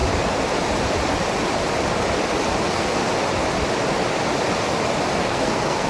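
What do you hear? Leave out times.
Steady, even outdoor hiss at a constant level, like a light wind.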